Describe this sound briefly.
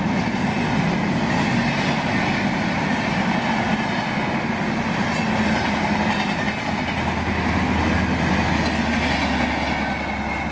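Passenger train of LHB coaches passing at speed. The locomotive comes up and goes by.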